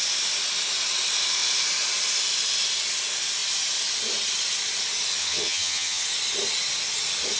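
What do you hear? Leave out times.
Narrow-gauge steam locomotive starting a train: a loud hiss of escaping steam.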